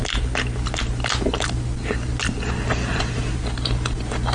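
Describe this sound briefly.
Close-miked chewing of a soft heart-shaped donut with cake-batter filling: a string of small mouth clicks and smacks.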